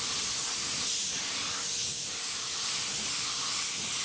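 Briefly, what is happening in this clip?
Compressed-air paint spray gun hissing steadily as it atomises paint onto a pickup truck's body panels.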